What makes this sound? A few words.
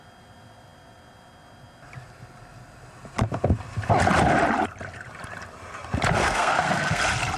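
water splashing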